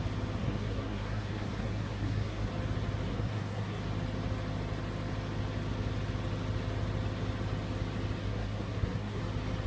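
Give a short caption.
Vacuum sewage tanker truck running steadily while its engine-driven vacuum pump sucks out a grease separator through its hoses: a constant low hum with hiss on top.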